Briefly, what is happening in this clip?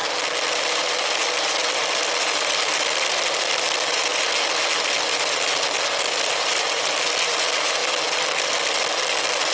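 Electric motors and propellers of an FPV multirotor drone, heard through its onboard camera: a steady whine of several tones over a noisy rush.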